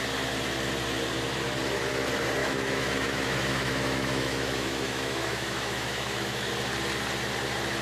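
Washing machine running through its cycle with a steady hum of several tones over a hiss.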